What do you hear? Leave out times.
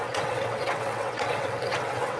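A power hacksaw cutting through an aluminium bar, with a regular click on each stroke of the blade.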